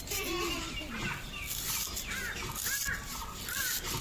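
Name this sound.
crow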